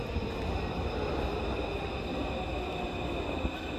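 Taipei Metro C341-type electric subway train pulling into the station platform: a continuous low rumble with a steady high-pitched whine over it.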